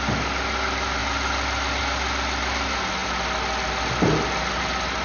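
Ford pickup's six-cylinder engine idling steadily, with a short clunk about four seconds in as one ignition coil is being unplugged under the hood.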